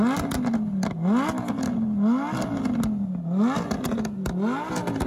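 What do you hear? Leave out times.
Lamborghini Huracán's V10 idling.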